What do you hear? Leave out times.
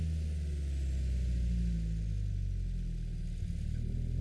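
2015 Subaru WRX's turbocharged 2.0-litre flat-four with a muffler-delete axle-back exhaust, being driven normally. The engine note sinks.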